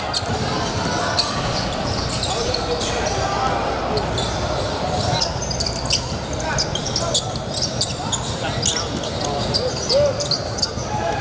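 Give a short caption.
Basketball bouncing on a hardwood gym floor as a player dribbles, a run of short sharp bounces, over the chatter of many voices echoing in a large gym.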